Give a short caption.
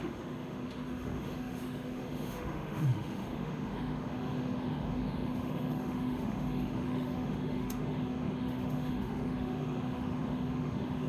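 Steady whirring hum of warm air blowing out of a solar air heater's ceiling vent.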